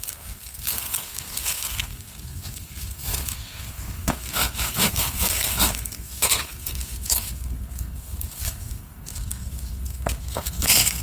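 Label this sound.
saw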